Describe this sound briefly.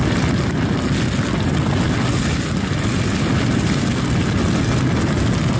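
Portable camping gas stove burning steadily under a steel kadai, with onions and tomatoes sizzling in oil.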